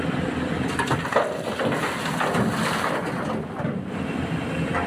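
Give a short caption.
SANY hydraulic excavator's diesel engine running steadily under load while it digs and loads broken rock into a dump truck.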